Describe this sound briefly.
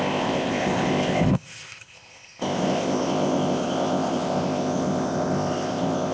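Handheld gas torch on a fuel canister, its flame blowing steadily as it scorches pine boards for a burnt-wood finish.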